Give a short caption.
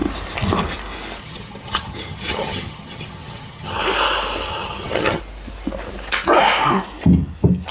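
Close-miked mouth sounds of a person eating and drinking.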